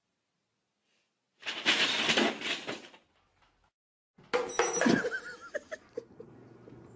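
A paper bag rustling loudly for about a second and a half, then after a short pause plastic water bottles knocking over with sharp clatters and a plastic sheet crinkling.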